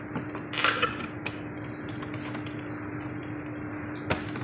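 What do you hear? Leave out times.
Stiff cardboard board-book pages turned and books handled.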